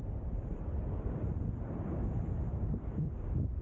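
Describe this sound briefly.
Steady wind rumbling on the camera microphone over the wash of small ocean waves breaking and swirling in the shallows.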